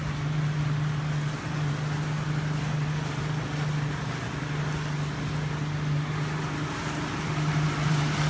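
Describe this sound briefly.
Yamaha 200 hp V6 outboard motor running steadily with the boat under way: a constant low drone over the rush of water and wind.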